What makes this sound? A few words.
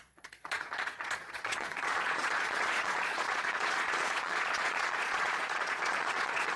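applause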